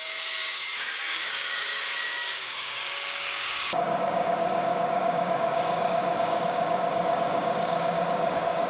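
An angle grinder cuts through a flat steel bar for about four seconds, a steady high hiss. It is then replaced abruptly by a drill press boring a hole through the steel crank arm, a steady whine with a fast flutter.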